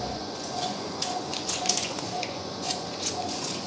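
Patient monitor beeping in time with an anaesthetised dog's heartbeat: a short steady tone about one and a half times a second. Light clicks of surgical instruments come and go over it.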